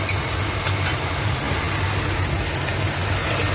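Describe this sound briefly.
Mushrooms and beef strips sizzling in a hot wok while a metal spatula stirs them, scraping and clanking against the wok in several quick runs.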